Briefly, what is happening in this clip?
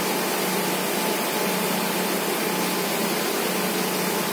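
Mayer & Cie S4 open-width single-jersey circular knitting machine running, a steady, even mechanical noise that holds constant throughout.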